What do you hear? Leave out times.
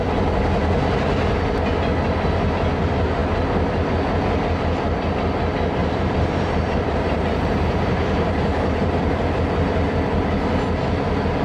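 Freight train rolling past with a steady rumble of wheels and cars.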